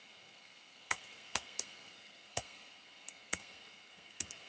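Scattered sharp clicks of a computer keyboard and mouse, about nine in all, at uneven gaps from a fraction of a second to about a second, over faint steady hiss.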